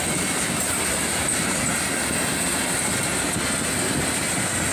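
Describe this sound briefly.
Norfolk Southern freight train's tank cars, covered hoppers and boxcars rolling past: a steady rumble and clatter of steel wheels on the rails, with a steady high-pitched tone running over it.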